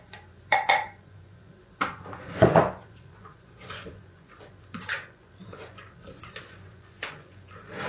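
Spoon scraping and tapping against a glass blender jug and a plastic mixing bowl while soft purée is spooned out and stirred, with a louder knock between two and three seconds in and lighter clicks after it.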